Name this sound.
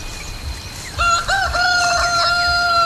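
rooster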